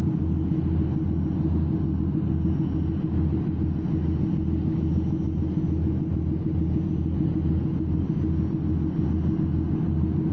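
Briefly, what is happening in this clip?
Tugboat's diesel engines running steadily under towing load, a loud low rumble with an even pulsing throb.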